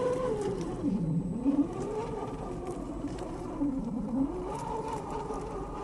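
Electric motor and gearbox of a Boomracing Defender 110 RC scale crawler whining steadily, the pitch dropping low twice as the truck bogs down under load on the climb and then rising again. Light crackle of the tyres over dry leaf litter.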